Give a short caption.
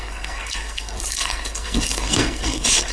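Two people chewing whole mouthfuls of dahi fuchka, crisp puri shells filled with yogurt, with wet mouth sounds, crunches and sharp clicks.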